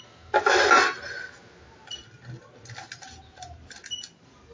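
Dried omena being pushed around and picked through by hand on a plate: a louder brief clatter about half a second in, then faint scattered clicks and rustles of the small dry fish.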